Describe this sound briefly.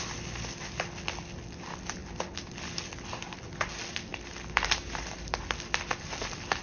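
Plastic bubble wrap crinkling and crackling as it is handled and pulled off a boxed UPS battery, with many small irregular crackles.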